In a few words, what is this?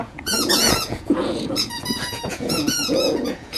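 dog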